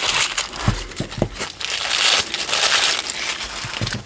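Crinkled brown paper wrapping rustling and tearing as it is pulled off rolls of washi tape, with a few light knocks as the rolls are handled and set down on the tabletop.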